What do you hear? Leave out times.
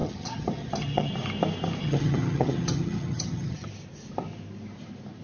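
Wooden rolling pin rolling ruti dough on a floured wooden board, a rubbing sound with irregular light knocks and clicks of wood on wood.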